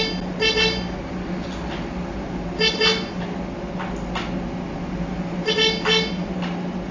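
A vehicle horn sounding short toots, mostly in quick pairs, several times over a steady low hum.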